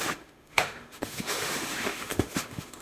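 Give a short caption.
Rummaging in a fabric gun bag: rustling of the cloth with several sharp clicks and knocks as items inside are handled.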